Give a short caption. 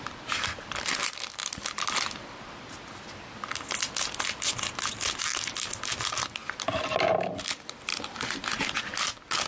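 Pokémon Bandit Ring booster pack wrappers crinkling in bursts as they are handled and cut open with scissors.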